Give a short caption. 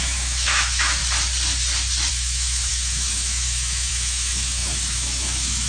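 Spray foam gun hissing steadily as polyurethane foam is sprayed into rim joist cavities, over a steady low hum.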